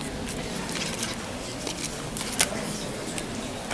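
Steady low room hum with a scattered handful of short, faint clicks or taps, two of them sharper: one right at the start and one a little past halfway.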